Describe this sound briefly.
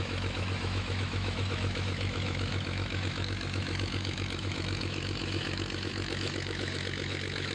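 De Havilland Dragon Rapide's two six-cylinder inverted inline piston engines running steadily at idle, propellers turning.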